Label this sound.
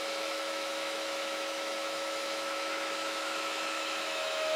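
router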